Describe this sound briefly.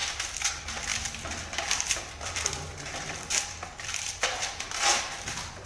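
Hands kneading roti dough in a steel plate: irregular pressing, squashing and knocking sounds as the fists work the dough against the metal.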